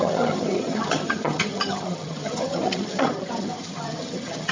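Diced meat sizzling on a teppanyaki steel griddle, a steady hiss, with sharp metallic clicks and taps of the chef's spatula and utensils on the griddle plate, several in quick succession about a second in and a loud one about three seconds in.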